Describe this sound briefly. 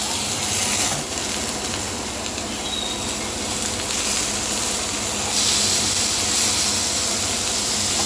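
Minced-meat kebab patties sizzling on a hot ridged grill.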